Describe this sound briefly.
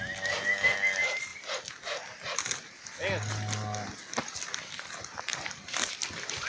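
Black Angus heifers mooing.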